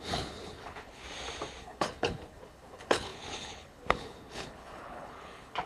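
Scattered light clicks and knocks of the opened all-in-one computer's metal chassis being handled and set down on a bench, with short soft breaths in between.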